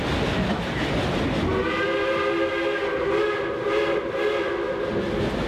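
A narrow-gauge steam locomotive's whistle sounds one long, steady chord of several notes for about three seconds, starting about two seconds in. Under it runs the steady noise of the moving train.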